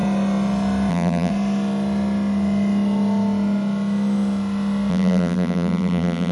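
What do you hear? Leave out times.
Toyota Land Cruiser 80 engine held at high, steady revs as it pushes through soft peat with its wheels spinning and throwing mud. In this bog only high revs keep it moving.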